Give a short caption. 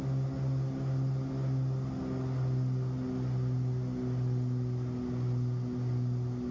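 Cessna 402C's twin turbocharged six-cylinder piston engines and propellers droning steadily, heard inside the cabin.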